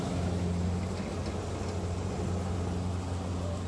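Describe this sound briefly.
Kubota DC-70 combine harvester's diesel engine running steadily under load as it cuts and threshes standing rice.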